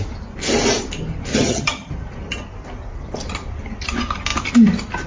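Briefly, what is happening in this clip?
Noodles being slurped and soup sipped from a spoon, in several short noisy bursts, with light clinks of cutlery against the bowls.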